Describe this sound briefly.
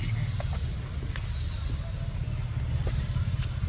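Forest ambience: a faint steady insect drone with a few faint short chirps, over a steady low rumble, with a few small clicks.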